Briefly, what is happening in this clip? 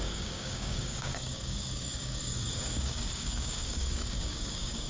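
Steady high-pitched insect chorus.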